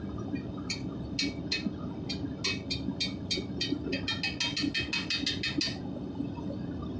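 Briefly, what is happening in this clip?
Propane burner of a Devil Forge melting furnace running steadily with a low rushing sound while it melts scrap aluminium.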